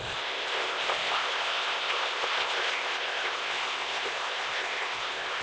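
Creek water running steadily over a small cascade of stepped rock ledges, a dense splashing rush.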